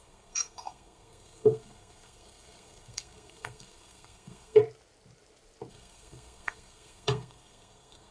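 Wooden spatula stirring onions and ground spices in a frying karahi, knocking and scraping against the pan several times over a faint sizzle of hot oil.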